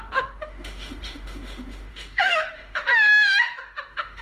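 Two women laughing hard: quick rhythmic bursts of laughter at first, then softer laughter, with a loud, high-pitched squeal of laughter about three seconds in.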